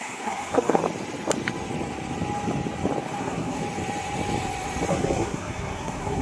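Dual 6374 brushless electric skateboard motors running at cruising speed, giving a steady high whine over the rumble of 8-inch pneumatic tyres on asphalt.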